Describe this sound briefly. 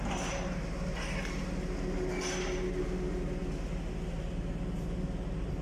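Still electric forklift driving through a warehouse with a steady mechanical hum, and three brief sharp knocks or clanks as it rolls out across the steel dock leveler.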